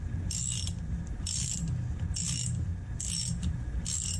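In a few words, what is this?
ratchet wrench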